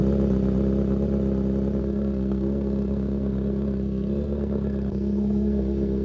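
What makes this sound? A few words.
motorcycle exhaust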